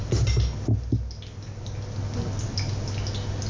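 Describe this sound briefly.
Batter fritters shallow-frying in hot oil in a pan: steady sizzling with many small crackles and pops.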